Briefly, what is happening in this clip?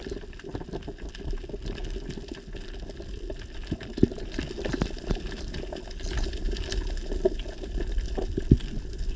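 Muffled underwater noise picked up by a camera below the surface while a spearfisher swims.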